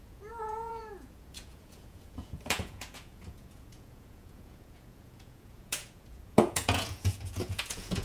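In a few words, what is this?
kitten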